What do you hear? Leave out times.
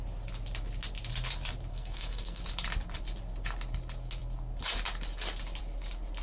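Trading card pack wrapper being torn open and handled, crinkling, with cards rubbing against each other: a steady run of short rustles and clicks.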